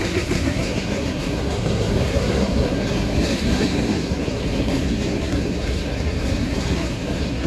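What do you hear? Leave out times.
Freight cars of a long mixed freight train rolling slowly past up a grade across a trestle bridge: a steady, loud rumble of steel wheels on the rails.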